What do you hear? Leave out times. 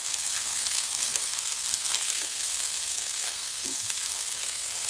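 A steady high hiss, with a few faint voices now and then.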